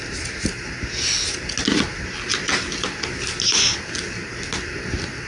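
Cardboard puzzle pieces being handled and pressed into place on a cardboard box: a scattering of soft taps and clicks about a second apart.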